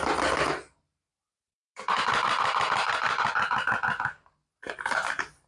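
Gloved fingertips tapping and scratching rapidly on a cardboard soap box, about ten taps a second, in three bursts with short silences between.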